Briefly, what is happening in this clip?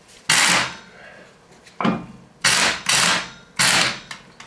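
Pneumatic impact wrench running lug nuts on a vehicle wheel in a series of short, loud bursts.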